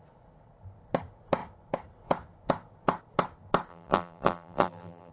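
A tin of Copenhagen Extra Long Cut Natural dip being packed: eleven sharp knocks, a little under three a second. It is the sound of a well-filled can packing tightly, the way a can should sound.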